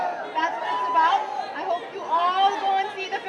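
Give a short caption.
Speech with crowd chatter: several voices, some fairly high-pitched, rising and falling, with no other sound standing out.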